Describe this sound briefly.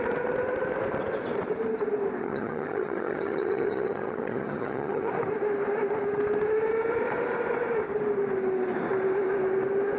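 Go-kart motor running under the driver.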